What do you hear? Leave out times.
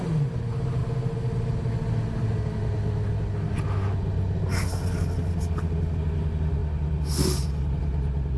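Suzuki GSX-R sportbike engine running under the rider.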